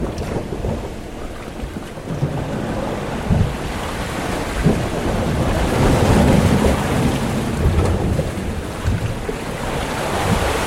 This is a bad recording of a magnificent sound that is caused by the tide pushing into an enclosed space under a large rock creating a thunder sound, using a Zoom H4n. Apologies for handling noise/quality hope to return with a better recording sometime as it was a tricky spot!